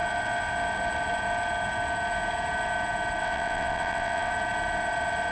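DJI Phantom quadcopter's motors and propellers running with a steady, unchanging whine.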